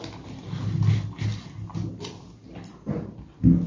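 Eating sounds of a person chewing a mouthful of rice and fish curry, soft and close, with faint clicks of fingers working the rice on the plate. A short, louder mouth sound comes near the end.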